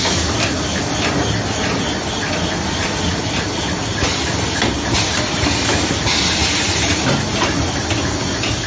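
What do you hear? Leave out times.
Automatic toilet paper roll cutting and packing machine running, a steady mechanical noise broken by several short bursts of hiss and a few sharp clicks.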